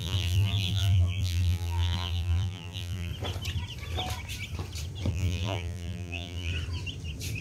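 Baby chicks peeping: a constant stream of many short, high chirps overlapping one another.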